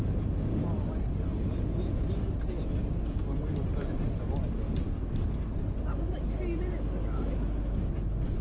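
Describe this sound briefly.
Steady low rumble of a moving bus's engine and road noise heard from inside the passenger cabin, with indistinct voices over it.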